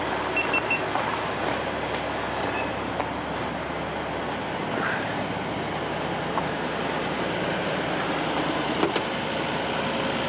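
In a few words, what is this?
diesel engine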